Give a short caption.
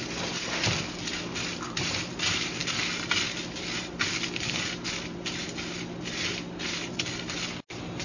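Dried red chilies, garlic and shallots roasting in a nonstick pan, stirred with a wooden spatula: continuous dry crackling and rustling, with a few louder knocks against the pan.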